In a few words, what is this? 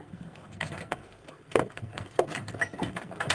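knocks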